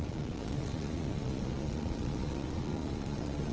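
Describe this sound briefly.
Steady factory-floor machinery noise: a constant rumble with a faint steady hum.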